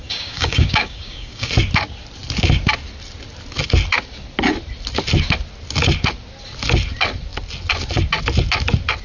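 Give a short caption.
Knife chopping seasonings.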